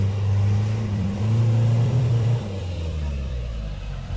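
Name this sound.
car engine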